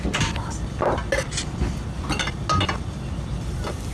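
Several light, scattered clinks and knocks of kitchen utensils against a frying pan and dishes.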